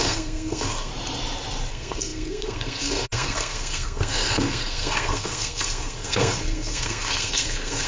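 Thick gram-flour and onion pakora batter being mixed by hand in a stainless-steel bowl: soft, wet squishing and stirring, with a few brief taps, the sharpest about six and a half seconds in.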